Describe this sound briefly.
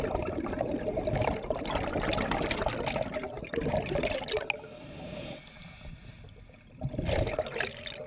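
Scuba divers' exhaled bubbles gurgling and rushing past an underwater camera, coming in irregular surges and short bursts.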